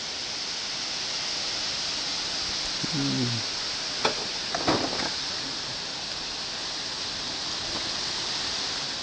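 Steady high outdoor hiss, with a brief low falling call about three seconds in and a few faint clicks soon after.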